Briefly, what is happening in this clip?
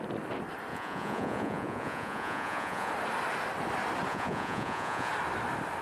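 Gulfstream G-IV's twin Rolls-Royce Tay turbofans: steady jet noise as the business jet rolls out after landing and taxis.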